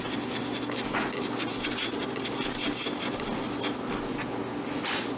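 A knife blade scraping around the inside edge of a steel bowl, loosening a steamed cake from the sides. It makes a faint run of small scratches and ticks, with one slightly louder scrape near the end.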